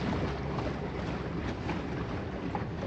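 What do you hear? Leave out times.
Small boat's motor running steadily under way, with wind and water noise.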